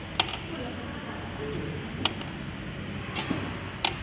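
Small glass vials clinking as they are set down on, and knock against each other on, a stainless-steel bottle turntable: about five sharp, separate clinks over a steady background noise.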